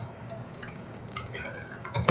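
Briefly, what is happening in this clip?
Computer keyboard typing with mouse clicks.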